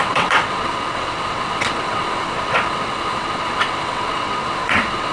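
Scattered light clicks and taps of a tool against the parts of a Tavor bullpup rifle as its barrel latch is pushed in and the barrel is worked loose. A quick run of three clicks comes near the start, single clicks follow about two, three and four seconds in, and the sharpest one comes just before five seconds.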